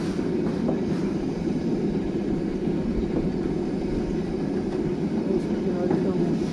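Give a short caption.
Steady roar of the gas burner under a large iron sheet griddle, with a few faint soft handling sounds as thin dough is laid out on it.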